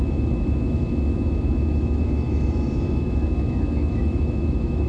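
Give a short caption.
Airbus A320neo cabin noise in flight: a steady, unbroken rumble of engine and airflow, with a few faint constant high tones over it.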